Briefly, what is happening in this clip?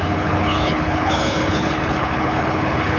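Steady rushing noise of a fire hose jet spraying.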